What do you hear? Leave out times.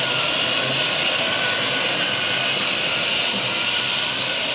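A 7.5 mm scale metre-gauge model electric locomotive and its freight wagons running on the track: a steady motor whine with rolling noise from the wheels.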